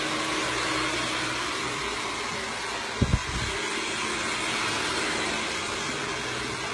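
Handheld hair dryer running steadily with a loud, even rush of air and a low motor hum. A brief low thump comes a little over two and a half seconds in.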